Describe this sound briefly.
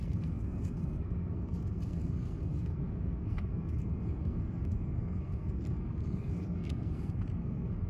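Airbus A350-900 cabin noise: a loud, steady rumble of the jet engines and airflow heard from inside the cabin.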